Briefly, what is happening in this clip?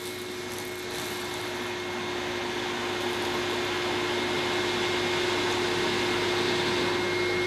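Vintage Morphy Richards Handy cylinder vacuum cleaner switched on and running with a steady whine over the rush of suction as it picks up dry dirt from a carpet in two passes.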